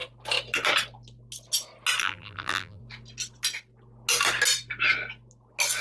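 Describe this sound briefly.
Knife and fork clinking and scraping on a plate while cutting up a fried breakfast: irregular sharp clicks with short stretches of scraping.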